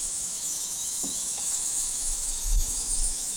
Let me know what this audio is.
Soundscapes > Nature
Bats in Lod Cave, Thailand (March 10, 2019)
Recording of bats flying and echoing inside Lod Cave, Thailand. Natural reverb, high-frequency squeaks, and cave ambiance.